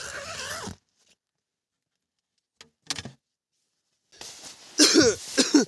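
A man coughing a few times in short hacking bursts, the loudest two near the end, from a cough that has not cleared after days of illness. A brief rustle of movement comes before it.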